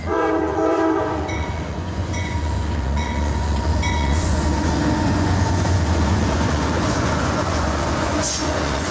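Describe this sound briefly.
CSX intermodal freight train approaching and passing. The diesel locomotives' low rumble grows steadily louder over crickets chirping in the first part.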